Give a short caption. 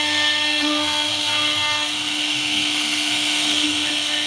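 CNC router spindle running steadily while a V-bit carves grooves into a wood board: a constant whine with the hiss of the bit cutting.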